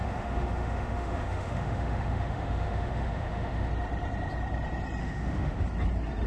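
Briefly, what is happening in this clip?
Diesel semi tractor engine running under load as it slowly pulls a manufactured home section, a deep rumble that grows louder as the truck comes closer, with a steady high whine in the later part.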